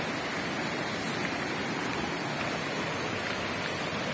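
Steady rushing of flowing hot-spring water.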